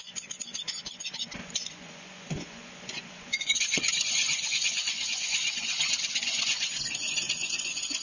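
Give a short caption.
Whipping cream being whisked by hand with a wire whisk in a glass bowl.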